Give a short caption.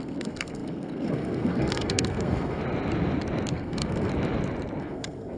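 Mountain bike descending a rough gravel trail at speed: tyres crunching over loose stones, with the bike rattling and clicking over bumps and wind rushing on the microphone.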